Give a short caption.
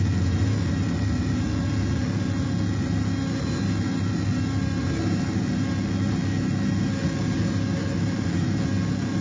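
Live noise set played loud through a PA: a dense, steady low rumble with a few held tones above it and no beat.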